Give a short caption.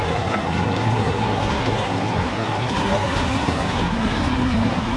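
Outboard boat engines running steadily, with water rushing and waves washing, and wind buffeting the microphone.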